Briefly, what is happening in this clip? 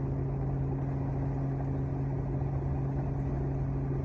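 Small helicopter's engine and rotor heard from inside the cabin in flight: a steady, loud drone with a deep even hum.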